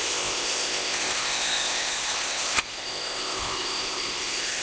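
Milwaukee M12 FUEL Hatchet 12-volt pruning chainsaw running and cutting through a branch, its motor and chain giving a steady whine, with one sharp click about three seconds in.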